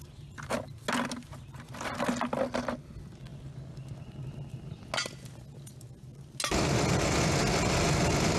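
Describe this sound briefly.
Chunks of iron ore rock knocking together in a plastic bucket, several sharp clacks.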